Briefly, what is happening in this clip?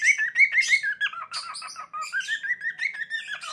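Lutino cockatiel singing.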